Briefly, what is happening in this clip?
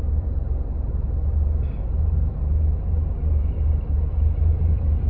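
Car running, heard from inside the cabin: a steady low engine and road rumble with a slight pulsing.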